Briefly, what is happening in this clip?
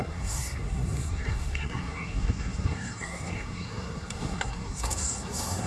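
Outdoor ambience dominated by a steady low wind rumble on the microphone.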